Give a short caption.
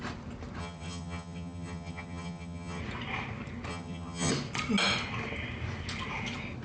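Cutlery clinking and scraping on ceramic plates and bowls, with soft chewing.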